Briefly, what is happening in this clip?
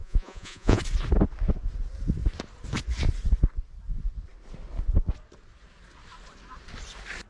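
Boots crunching and scuffing in snow, mixed with low thumps from handling the camera, as a hiker climbs down a steep snowy slope holding a fixed rope.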